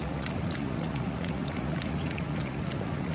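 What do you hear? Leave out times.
A cat eating close up, lapping broth and chewing wet food.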